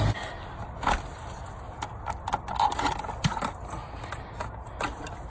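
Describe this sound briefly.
Diesel fuel draining out of a 6.7 Cummins fuel filter housing as a faint steady trickle.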